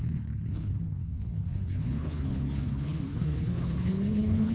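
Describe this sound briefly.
ATV (quad) engines revving up and down again and again as they are ridden around the track, over a steadier engine note underneath.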